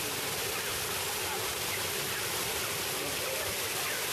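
Fountain water jets splashing steadily onto bronze sculptures and into the pool below, an even, continuous rush of falling water.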